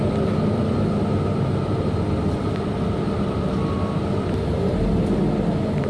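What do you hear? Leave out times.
Steady running noise of a moving road or rail vehicle heard from inside, with a constant hum and a fainter whine that rises and falls now and then.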